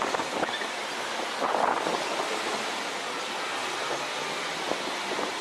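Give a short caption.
Shanghai Maglev train approaching at speed: a steady rushing hiss of air.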